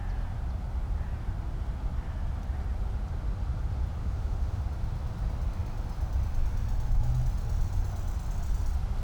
path of seasons, october meadow, piramida - october meadow